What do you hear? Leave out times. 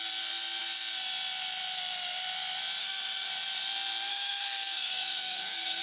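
Air-powered angle grinder spinning up to a steady whine and grinding through a steel bolt, with a hissing scrape of metal on the disc; the pitch sags a little while it cuts.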